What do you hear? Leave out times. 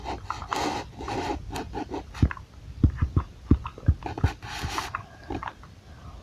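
Plastic clicks, taps and rustling from a Yo-kai Watch toy and a plastic medal being handled and fitted into the watch.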